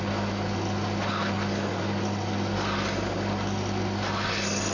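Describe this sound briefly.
Drill press motor running with a steady hum while the bit enlarges the holes in a metal Stirling-engine flywheel, with about five short bursts of cutting noise as the bit bites into the metal.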